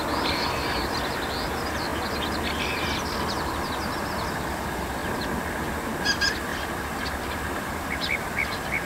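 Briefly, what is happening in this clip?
Wild birds calling outdoors.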